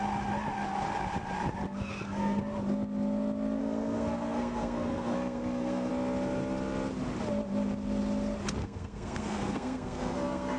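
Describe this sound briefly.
A Honda Civic Si FA5 sedan's 2.0-litre four-cylinder engine heard from inside the cabin at track pace, its pitch climbing steadily under throttle and dropping with each gear change, several times over.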